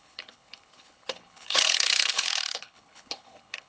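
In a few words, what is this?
impact wrench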